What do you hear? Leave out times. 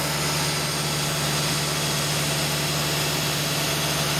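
Van's RV-6 light aircraft's piston engine and propeller heard from inside the cockpit, running steadily.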